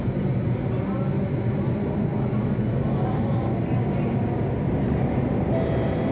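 Singapore MRT train running through a tunnel, a steady rumble heard from inside the carriage. Near the end a two-note chime begins, its lower note held and louder than the train.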